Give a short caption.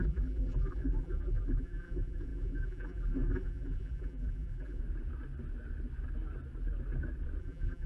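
Wind buffeting the microphone and water rushing past the hull of a Shrimper 19 small sailing boat under way.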